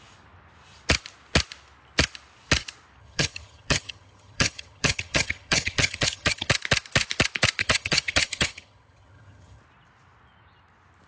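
Green-gas blowback airsoft Glock 19X firing a string of shots, each a sharp crack with the slide cycling. The shots come about half a second apart at first, then quicken to rapid fire of about five a second, and stop about eight seconds in.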